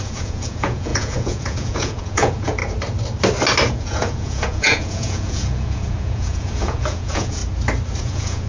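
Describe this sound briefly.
Hands working parts loose from a dirt bike's frame during a teardown.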